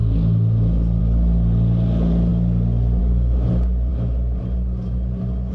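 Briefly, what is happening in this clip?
Harbour ferry's diesel engines running with a deep, steady rumble.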